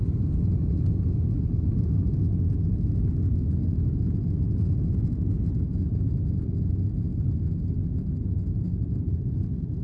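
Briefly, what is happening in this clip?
Airbus A330-300's jet engines spooling up to takeoff thrust.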